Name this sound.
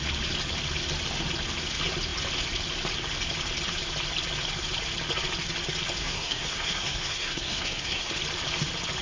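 stream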